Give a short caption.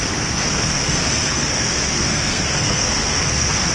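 Steady, loud rush of wind over an externally mounted camera in flight, with the low drone of the Van's RV-10's piston engine and propeller beneath it.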